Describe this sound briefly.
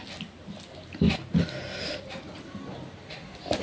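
Close mouth sounds of a person eating rice and curry with her fingers: chewing and wet smacking heard as a string of short, soft clicks.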